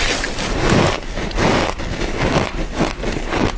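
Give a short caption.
Refrozen shaved ice crunching: hands dig into and squeeze handfuls of the icy granules, and teeth bite into a packed clump, giving a dense, irregular run of crunches.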